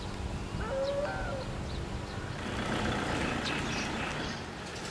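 Rural outdoor ambience: a faint low hum that fades out, one short animal call that bends in pitch about a second in, and a few faint chirps and clicks after it.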